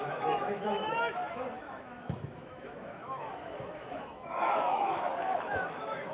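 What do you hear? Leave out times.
Indistinct men's voices calling and shouting on a football pitch during play.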